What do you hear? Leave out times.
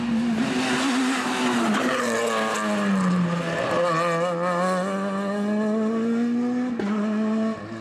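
Rally car engines revving hard on a tarmac stage, the note climbing through each gear and dropping at shifts and lifts, as one car after another goes by. Tyre noise can be heard along with the engines.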